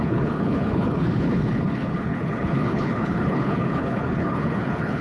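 Tornado wind roaring as a steady rushing noise, with faint high whistling tones running through it.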